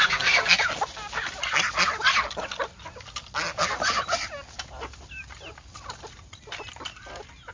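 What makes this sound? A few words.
chickens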